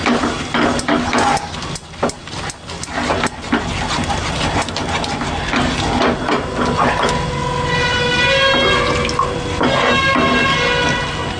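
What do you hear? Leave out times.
Wooden spatula scraping and knocking irregularly against a nonstick kadai as a thick white sauce of butter, flour and milk is stirred continuously to keep lumps from forming.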